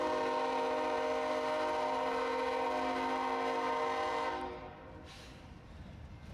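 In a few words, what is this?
freight train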